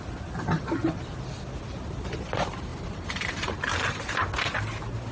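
A picture book's paper pages handled and turned: soft rustling about two and a half to four and a half seconds in, after a few faint clicks and one sharper click about two seconds in.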